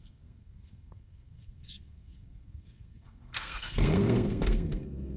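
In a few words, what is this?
car exhaust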